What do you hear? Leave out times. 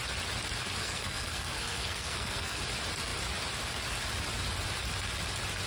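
Rain shower falling steadily on trees and pavement: an even soft hiss with scattered ticks of individual drops.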